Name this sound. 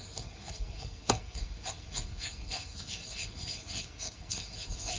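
whisk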